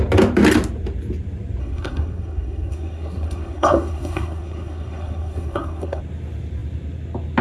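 Handling knocks of a Turkish coffee machine's pot against the machine and a stone countertop: a quick cluster of clatter right at the start, a sharp click about three and a half seconds in, then a few faint taps.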